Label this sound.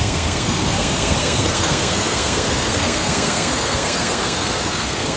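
waterfall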